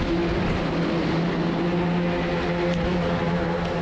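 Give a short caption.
Electric skateboard rolling fast on concrete: a continuous rumble of the wheels under the whine of the electric motors.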